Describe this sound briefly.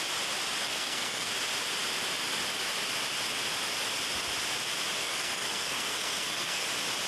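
Waterfall pouring down a rock cliff close by: a steady, even rush of falling water splashing onto the rocks below.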